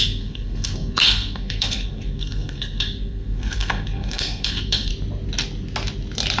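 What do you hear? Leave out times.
Plastic toy grabber claw clicking and a chocolate bar wrapper crinkling as the bar is dragged, in a scattered run of sharp clicks.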